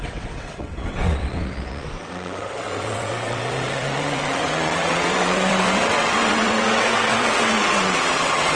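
Mazda MX-5 Mk1's 1.6-litre four-cylinder engine in a full-throttle power run on a rolling road, running its new ME221 ECU's base map. The revs climb steadily for several seconds with a rising high whine, then drop as the throttle is lifted near the end.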